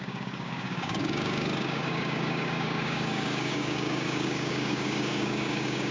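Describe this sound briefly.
Sawmill's engine running steadily.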